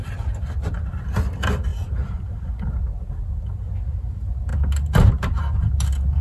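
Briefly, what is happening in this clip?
A razor blade scraping and slicing through plastic air-line tubing held in a plastic miter box: faint repeated rubbing and small clicks.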